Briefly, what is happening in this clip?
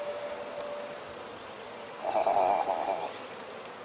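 Honey bees buzzing around the hives: a steady faint hum.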